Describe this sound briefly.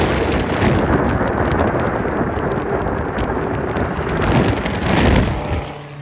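Heavy wind buffeting on the microphone of a phone held outside a car moving at freeway speed, mixed with road noise.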